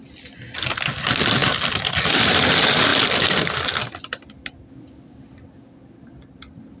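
Froot Loops cereal tipped out of its box into a hand: a dense, dry rattle of loops tumbling out that lasts about three seconds, then a few faint ticks.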